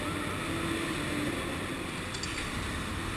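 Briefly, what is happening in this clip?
Snowboard sliding over the snow of an indoor slope, heard as a steady rushing scrape.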